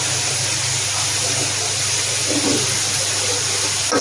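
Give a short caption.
Onions frying in oil in a wide pan, a steady sizzle with an occasional scrape of the spatula.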